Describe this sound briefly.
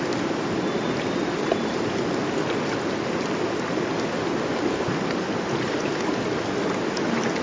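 Shallow stream water running.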